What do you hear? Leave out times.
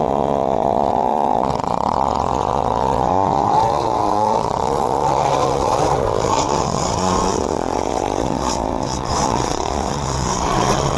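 KTM 65 two-stroke dirt bike engine revving up and down as it is ridden around a motocross track, its pitch repeatedly rising and falling through the gears.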